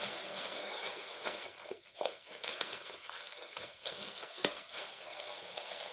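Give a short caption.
Thin cellophane bag crinkling and rustling as hands pull it down over the mouth of a glass jar and stretch a rubber band around the neck, with a few sharp clicks.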